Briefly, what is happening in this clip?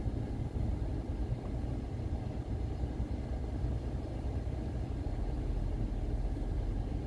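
Steady low rumble of a car driving, its engine and tyre noise heard from inside the cabin.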